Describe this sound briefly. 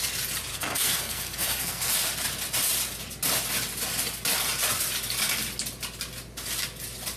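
Aluminum foil crinkling and rustling in irregular crackles as it is pressed by hand into a square baking pan and worked into the corners.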